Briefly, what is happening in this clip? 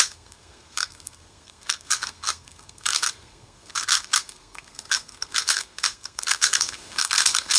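A 3x3 speed cube being turned fast by hand: its plastic layers clack in quick, irregular flurries with short pauses between them.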